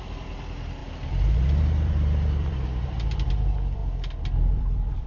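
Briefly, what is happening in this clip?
Range Rover Sport's supercharged V8 engine and exhaust: the pitch climbs in steps as it accelerates away.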